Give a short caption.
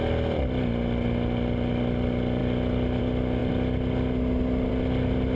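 Stock exhaust of a 2012 Mercedes C63 AMG Coupe's V8, heard right at the rear bumper while the car cruises at highway speed: a steady drone whose pitch steps down and back up several times.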